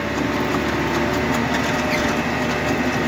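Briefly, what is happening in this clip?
Case 125 tractor's diesel engine running steadily under load while pulling a 44-disc harrow, heard from inside the cab.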